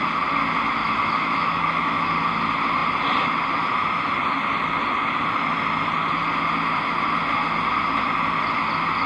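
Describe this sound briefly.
Steady background noise: a constant hiss with a faint low hum underneath, unchanging throughout.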